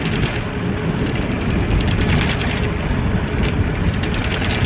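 Wind rushing over the microphone and tyre noise from a recumbent trike rolling along a paved trail.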